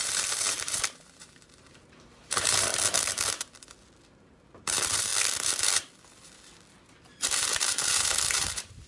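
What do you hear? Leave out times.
Electric arc welding on car body sheet steel, laid in short runs.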